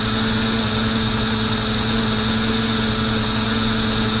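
A run of faint, irregular computer mouse clicks as number buttons are clicked on an on-screen calculator, over a steady electrical hum.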